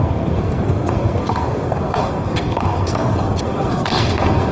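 Handball rally: a rubber handball smacking sharply off hands, the wall and the ground, six or so hits at irregular intervals about half a second apart, over steady outdoor background noise.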